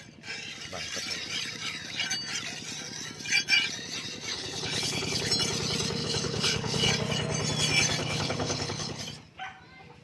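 Steel knife blade being stroked back and forth on a wet sandstone whetstone, a gritty rasping of rapid repeated strokes. It gets louder about halfway through, then stops suddenly near the end as the sharpening pauses.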